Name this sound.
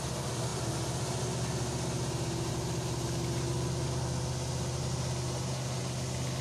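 truck engine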